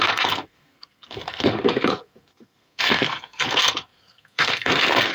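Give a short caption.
Small plastic toy kitchenware clattering and rattling in a plastic basket as it is handled, pieces knocking and clicking against one another. It comes in a dozen or so bursts with silent gaps between them.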